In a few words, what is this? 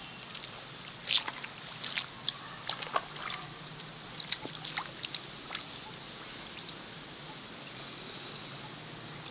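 animal call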